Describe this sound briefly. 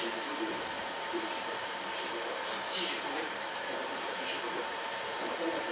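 Knife slicing sausage held in the hand, the pieces dropping into a glass bowl with a few light clinks. A steady faint hum runs underneath.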